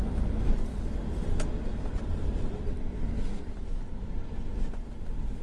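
An RV being driven slowly, heard from inside the cab: a steady low rumble of engine and road noise.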